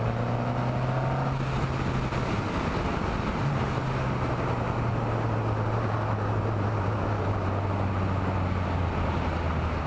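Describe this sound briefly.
Formula Renault 2.0 race car's 2.0-litre four-cylinder engine heard from the open cockpit, revving up and down in pitch as the car accelerates, shifts gear and slows for the corners.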